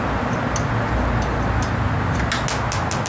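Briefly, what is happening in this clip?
Scattered metallic clicks and clinks of a socket wrench working a car wheel's lug nuts loose, over a steady hiss.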